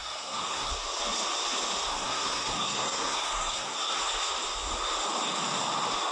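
Jet engines of an Airbus A320-family airliner as it speeds along the runway: a steady rushing noise with a faint high whine, growing louder toward the end.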